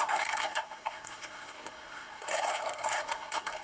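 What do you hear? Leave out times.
Fast, continuous clicking and clattering of plastic parts being handled and snapped into place, with a screwdriver, as the actuator-plate mounting frame is fitted onto a Geberit concealed cistern. The footage is fast-forwarded, so the handling noises run together into a rapid, machine-like chatter.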